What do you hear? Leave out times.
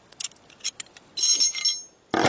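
Clicks, scrapes and knocks of a Glock 17 slide being taken apart by hand on a wooden table, with its firing pin, springs and small metal parts handled and set down.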